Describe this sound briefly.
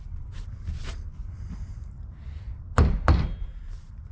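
A short-handled sledgehammer striking the metal frame of a solar panel to knock it into place. Four quick blows come first, the early ones with a short metallic ring.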